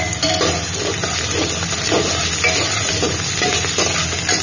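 Onions and whole spices sizzling in hot oil in an aluminium pot while being stirred with a slotted ladle, which scrapes and knocks against the pot at irregular moments about twice a second.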